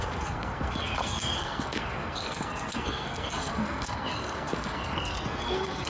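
Songbirds singing: short, high chirps repeating throughout. Footsteps fall roughly once a second underneath.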